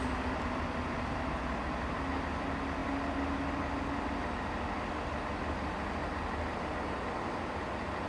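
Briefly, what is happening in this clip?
Class 70 diesel-electric locomotive passing and moving away.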